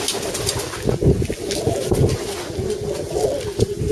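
Chinese Owl pigeons cooing low and steadily, with scattered soft bumps and clicks from handling.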